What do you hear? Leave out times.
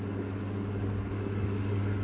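Komatsu GD505A motor grader's diesel engine running steadily under load while its blade pushes soil and gravel, growing gradually louder as the grader comes closer.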